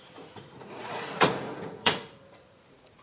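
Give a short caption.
Metal baking tray being taken out of an oven.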